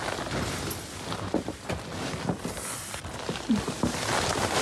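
Footsteps shuffling across the grey floor of a Coleman Skydome tent, the fabric rustling and crinkling underfoot.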